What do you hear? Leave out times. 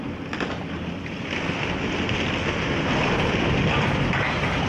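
Wooden grain elevator collapsing.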